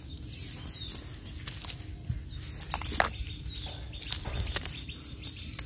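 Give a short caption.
Irregular clicks, taps and rustles, with a few short high bird chirps over a low steady background rumble.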